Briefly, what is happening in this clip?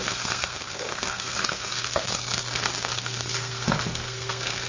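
Oil sizzling steadily in a hot frying pan, over a low steady hum, with a few soft knocks as browned lamb knuckles are moved from the pan into a slow cooker's ceramic insert.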